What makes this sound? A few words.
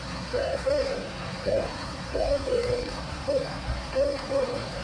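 dove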